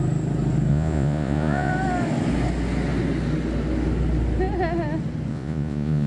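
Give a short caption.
A motor vehicle's engine running steadily, a low hum that swells and eases, with brief voices over it.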